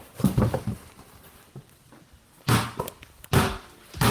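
A basketball bounced on a hard floor, three sharp bounces about three-quarters of a second apart in the second half, like the start of a dribble.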